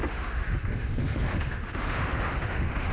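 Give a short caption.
Downhill mountain bike ridden fast down a dirt and rock trail: the rumble of knobby tyres on loose ground and frequent clattering knocks from the bike over bumps, under heavy wind buffeting on the action camera's microphone.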